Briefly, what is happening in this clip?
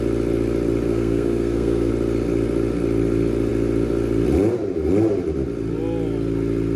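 Kawasaki Ninja ZX-25R's 250 cc inline-four idling through a WRX aftermarket slip-on exhaust.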